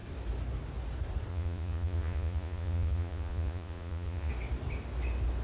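Garden ambience dominated by a steady, high-pitched insect buzz, over a low rumble, with three short high chirps about four and a half seconds in.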